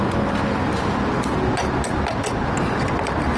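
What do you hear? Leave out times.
Metal tools clinking and tapping against a pit bike's rear axle and chain while a chain that came off is refitted.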